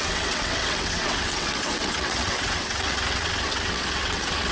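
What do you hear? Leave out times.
OX 25 tractor engine running steadily while driving, with the wheels splashing through water on a muddy track.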